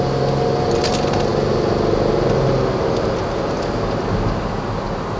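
Cabin sound of a 2010 Ford Flex AWD's twin-turbo EcoBoost V6 and its tyres while driving: a steady road rumble, with the engine note coming up louder for a few seconds and then easing off, and a few light rattling ticks.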